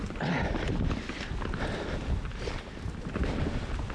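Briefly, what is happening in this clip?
YT Jeffsy full-suspension mountain bike riding down a dirt singletrack: tyre noise over the ground with scattered clicks and rattles from the bike, under a heavy rumble of wind on the camera microphone.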